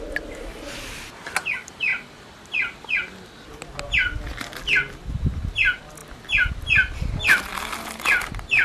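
A bird calling over and over with short high notes that fall in pitch, often in pairs, about one every half second from about one and a half seconds in; a few low thuds and a brief rustle in the second half.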